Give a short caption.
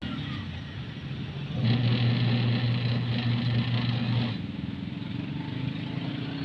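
Washing machine's electric motor driving the wash pulsator through a V-belt.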